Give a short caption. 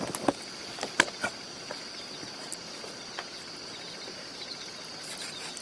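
A few faint, scattered knife taps and cuts on a wooden chopping block as meat is cut up.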